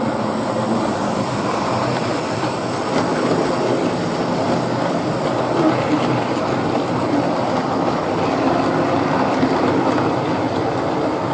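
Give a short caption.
OO-gauge model tank locomotive hauling a short rake of goods wagons around a layout: the small electric motor whirs steadily while the wheels rattle and click along the track.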